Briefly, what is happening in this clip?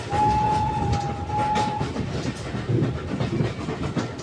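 Steam-hauled passenger train running at speed behind Southern Railway U class locomotive 31806, heard from inside a carriage: a steady rumble with wheels clicking over the rail joints.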